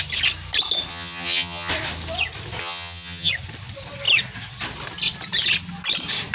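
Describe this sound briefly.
Caged birds flapping their wings and giving short high-pitched calls now and then, with sharp clicks and rattles from the wire-mesh cages as a hand pushes leaves in through the mesh.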